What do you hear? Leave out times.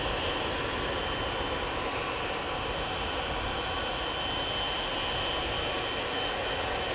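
Boeing 777-300ER's GE90 turbofan engines at taxi power: a steady jet roar with a high, even whine.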